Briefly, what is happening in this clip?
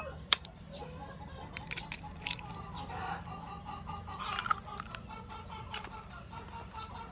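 Chickens clucking and calling in the background, with a few sharp clicks of eggshells being cracked against a ceramic bowl.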